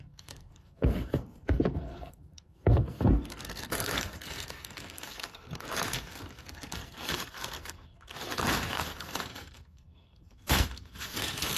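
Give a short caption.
Paper and plastic wrap crinkling and rustling in irregular bursts as pizza dough is handled, peeled from the sheet and pressed flat by hand, with several sharp knocks on the counter.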